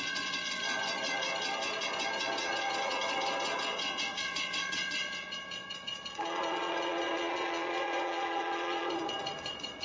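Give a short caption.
Locomotive air horn sounding a series of long blasts for a grade crossing as the train approaches, the last blast dropping in pitch as the locomotive passes.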